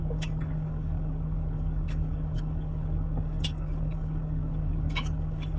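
Close-miked eating sounds: wet mouth clicks and squishes of someone chewing soft wheat swallow and fish soup, with four or five sharp smacks spread through. A steady low hum runs underneath.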